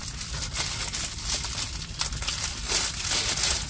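Clear plastic protective film on a diamond painting canvas crinkling as it is handled, a continuous run of rustles and small crackles.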